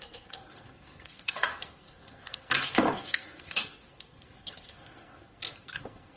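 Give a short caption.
A small brush scrubbing and scraping the corroded battery contacts inside a plastic toy car's battery compartment, with vinegar used to clean off the alkaline battery corrosion.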